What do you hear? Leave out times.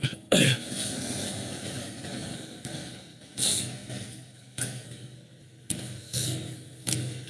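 Kitchen clatter: a series of sharp knocks and thuds over a steady low hum.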